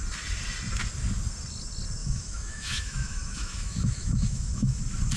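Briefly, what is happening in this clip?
Rural outdoor ambience: a steady high-pitched insect buzz.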